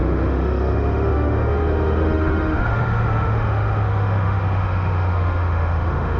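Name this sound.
motorcycle engine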